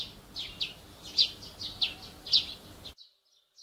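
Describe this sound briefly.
Small birds chirping as a morning ambience.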